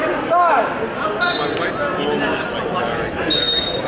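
Short shouts from coaches and spectators in a school gym, two in the first second. Then come two brief high squeaks, about one and a half seconds in and again near the end.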